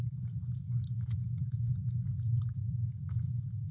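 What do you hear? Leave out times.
Coyote lapping water from a shallow basin: a quick, irregular run of small clicks, over a steady low rumble.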